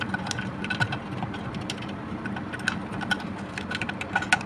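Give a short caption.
Small brush scrubbing inside a plastic brake fluid reservoir to clean out old fluid residue.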